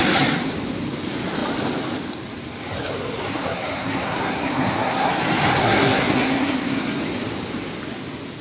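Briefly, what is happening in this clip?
Small waves breaking and washing up a sandy beach around rocks.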